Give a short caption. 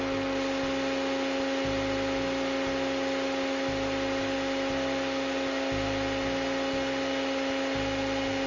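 Panasonic 775 upright vacuum cleaner running steadily.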